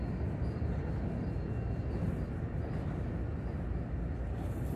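Freight train cars rolling past close by: a steady rumble of steel wheels on the rails as a string of autorack cars goes through.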